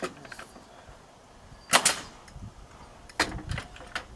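Pneumatic nail gun firing nails through vinyl J-channel trim into a shed wall: two sharp shots about a second and a half apart, each with a quick second crack, after a small click near the start.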